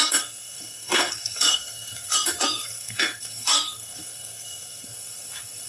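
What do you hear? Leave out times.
A spatula knocking and scraping against a metal pan while stirring sliced onions sautéing in oil.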